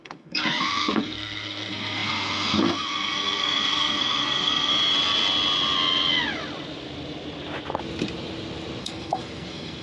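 A small electric motor starts and runs at high speed with a steady whine for about six seconds, then spins down with a falling pitch. A low steady hum and a few light clicks remain afterwards.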